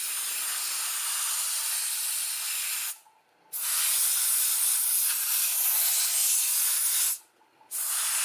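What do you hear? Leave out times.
Can of compressed air hissing through its straw nozzle into a laptop's cooling vent, blowing out dust. It sprays in three spurts.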